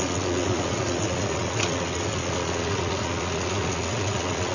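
Steady hiss of cooking at the kitchen stove, with a low hum underneath and one faint tick about one and a half seconds in.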